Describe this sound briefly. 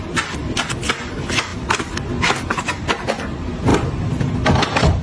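Aluminium drink cans and small plastic yogurt-drink bottles clicking and clattering as they are set into clear plastic fridge-organiser bins.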